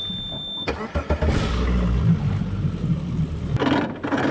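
A boat's outboard motor being started by key: a high steady warning beep sounds for under a second, then the engine cranks and catches about a second in and keeps running.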